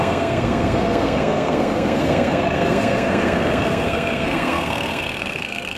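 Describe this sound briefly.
Mopeds and small motorcycles riding past one after another, several engines running at once, each rising and falling in pitch as it revs and moves off.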